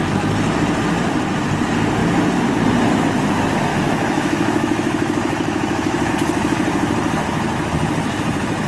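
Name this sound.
backhoe loader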